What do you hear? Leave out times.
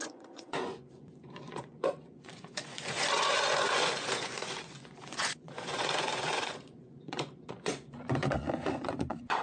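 Plastic and glass kitchen containers being handled on a countertop: irregular clicks, taps and clatters.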